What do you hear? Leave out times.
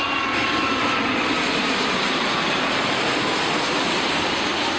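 Boeing 787 Dreamliner's GEnx turbofan engines passing low overhead on landing approach.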